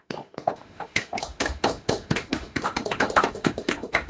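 Applause: several people clapping, a dense, irregular patter of overlapping claps.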